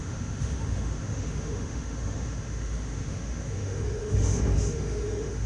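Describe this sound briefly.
Steady low rumble of a Via Rail passenger train rolling at speed on the track, heard inside the coach.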